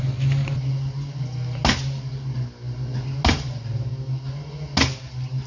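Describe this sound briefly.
Axe chopping firewood.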